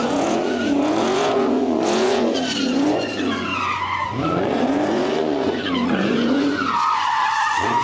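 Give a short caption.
A Dodge V8 muscle car drifting, its engine revving up and down again and again while the tyres squeal.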